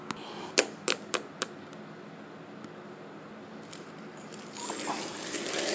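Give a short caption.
Plastic toy figures handled on a wooden floor: a few sharp clicks as they are set down.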